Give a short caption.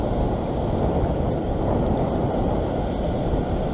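Wind buffeting the microphone over ocean swell washing and breaking against the rock ledge: a steady, low rush with no let-up.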